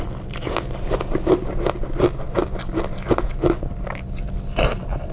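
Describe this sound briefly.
Close-up crunching and chewing of soft, powdery ice coated in matcha powder, bite after bite, with a dense, irregular crackle.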